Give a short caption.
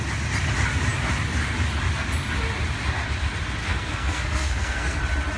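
Freight train of coal hopper cars rolling past with a steady low rumble and some wheel clacking.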